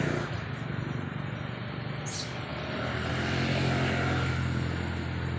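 A motor engine drones steadily, swelling to its loudest around four seconds in and easing off again, like a vehicle passing by. A short high click is heard about two and a half seconds in.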